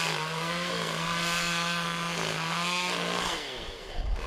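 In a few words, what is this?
small engine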